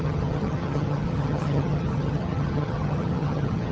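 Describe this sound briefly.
Steady low rumbling hum of background noise, even throughout, with no distinct knocks or clicks.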